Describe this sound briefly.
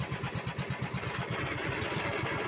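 Small outrigger boat's engine running steadily.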